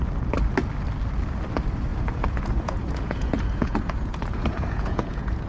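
Rain on a fishing bivvy: single drops tap irregularly and sharply on the fabric canopy over a steady hiss.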